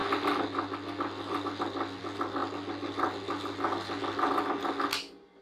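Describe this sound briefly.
Benchtop drill press motor running with a steady hum and a fast rattle.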